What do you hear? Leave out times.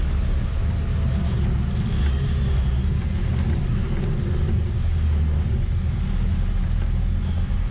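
Sportfishing boat's engines rumbling steadily, with wind buffeting the microphone and water churning at the stern.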